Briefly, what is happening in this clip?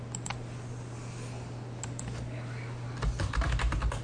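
Computer keyboard typing.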